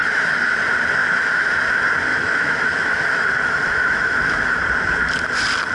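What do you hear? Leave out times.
Jet ski running at a steady cruising speed over choppy water.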